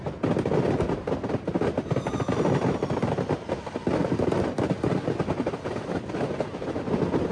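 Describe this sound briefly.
Firework display: a continuous rapid barrage of bangs and crackling from shells bursting overhead.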